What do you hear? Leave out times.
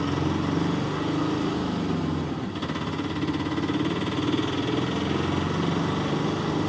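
A vehicle engine running steadily.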